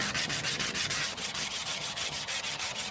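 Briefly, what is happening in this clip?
Sanding block rubbed rapidly back and forth over a cured Bondo body-filler patch on a golf cart's metal panel, wet sanding under running water: a fast, even rasping.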